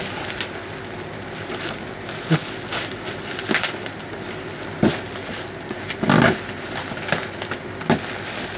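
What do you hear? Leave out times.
Bubble wrap being pulled and torn off a boxed action figure, crinkling and crackling in irregular bursts, with packing tape being ripped away.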